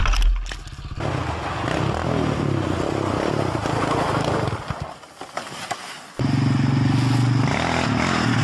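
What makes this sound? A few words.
dirt bike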